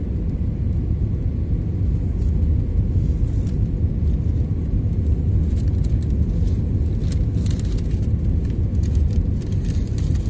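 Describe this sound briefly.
Steady low rumble of a jet airliner's cabin in flight: the engines and the rush of air over the fuselage, heard from a window seat over the wing of an Airbus A320-family jet.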